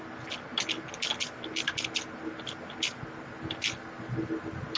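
Computer keyboard keys being pressed: a dozen or so faint, irregular clicks, the space bar paging through a licence agreement in a terminal.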